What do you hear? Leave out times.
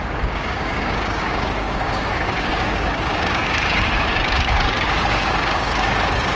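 A pair of British Rail Class 31 diesel locomotives running coupled together, their engines growing steadily louder as they approach.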